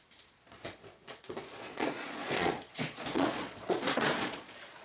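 Cardboard carton being opened by hand: a run of scraping, crackling handling noises from the flaps, sparse at first and busier and louder from about one and a half seconds in.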